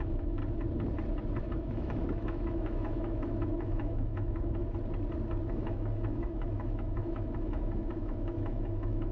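Vehicle driving: a steady low engine and road hum, with a light, regular ticking about three times a second.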